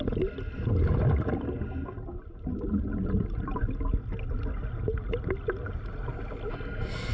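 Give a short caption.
Continuous water gurgling and rumbling, broken by three short hissing bursts.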